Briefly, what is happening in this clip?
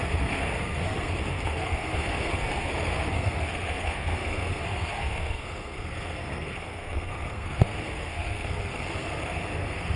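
Steady rush of wind buffeting the microphone mixed with skis hissing and scraping over groomed snow on a downhill run, swelling and easing as speed changes.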